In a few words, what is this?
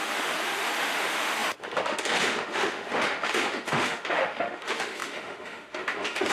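pouring peas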